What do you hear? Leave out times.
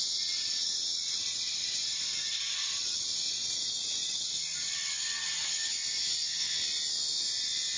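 Angle grinder cutting into the copper piping at a boiler zone valve: a steady, high, hissing grind that holds throughout.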